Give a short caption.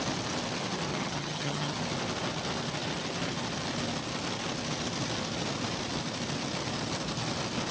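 Two nitro-burning fuel altered engines idling at the starting line, a loud, steady running sound.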